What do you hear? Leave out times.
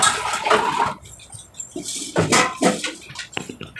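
Steel pots and kitchen vessels being picked up and set down on a countertop: a series of irregular knocks and clinks, a few with a brief metallic ring.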